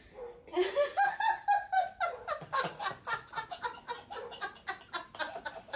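People laughing hard, with a long run of quick, high 'ha-ha' bursts starting about a second in.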